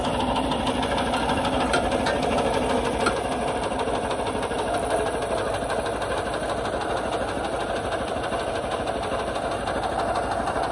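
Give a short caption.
Kubota RT140 walk-behind tractor's single-cylinder diesel engine running steadily.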